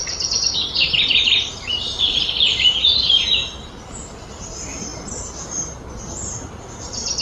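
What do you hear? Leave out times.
A songbird singing.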